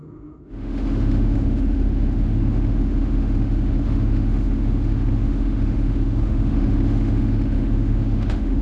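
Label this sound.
boat engine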